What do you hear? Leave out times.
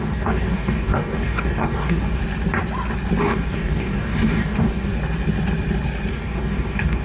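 Kitchen knife slicing a raw salmon fillet on a wooden cutting board: soft scattered cuts.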